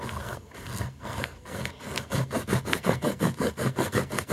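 Pencil scribbling hard back and forth along one line on an index card, the lead rasping against the card at each stroke to score it for tearing. The strokes quicken from about two a second to about six a second a little before halfway.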